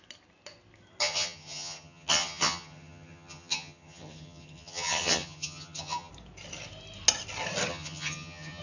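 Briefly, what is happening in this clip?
A metal spoon scraping and clanking against the inside of a pressure cooker as raw chicken pieces are stirred into a wet masala.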